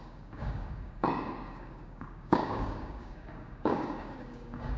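Tennis balls struck by rackets in a baseline rally: a sharp pop about every second and a quarter, each ringing on in the echo of a large indoor hall.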